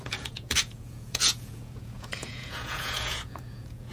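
Rotary cutter blade rolling through a pieced cotton quilt block against an acrylic ruler on a cutting mat: a rasping cut lasting about a second, starting a little past halfway. Before it come a few sharp clicks and taps as the ruler and cutter are handled and set down.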